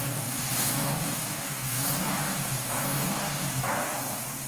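Fuel-injected 347 ci stroker Ford small-block V8 running and being revved by hand at the throttle, its pitch and loudness rising and falling in repeated short blips about once a second.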